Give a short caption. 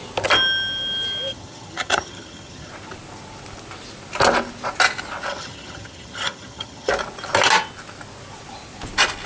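Rusty steel roller chain on an old Suffolk Super Punch mower's sprocket drive being worked by hand and with a thin pin: irregular metallic clinks, rattles and sharp taps.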